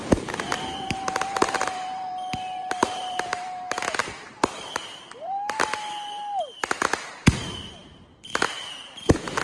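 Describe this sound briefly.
Consumer fireworks going off in quick succession.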